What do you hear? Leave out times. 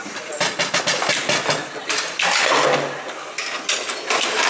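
Foosball rods and players clacking and rattling, with a quick run of sharp knocks, amid the clatter of a foosball tournament hall.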